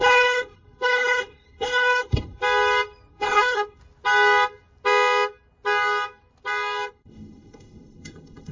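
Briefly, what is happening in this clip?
Car horns sounding as anti-theft alarms.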